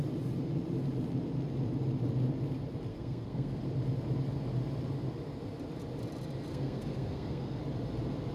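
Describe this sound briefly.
Automatic car wash dryer blowers: a loud, steady low rush of air heard from inside the car's cabin.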